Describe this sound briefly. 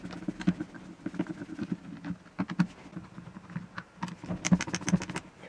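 Screwdriver undoing the screws of a Bosch power drill's plastic housing: a run of small, irregular clicks and taps as the bit works each screw loose and the drill is shifted on the mat.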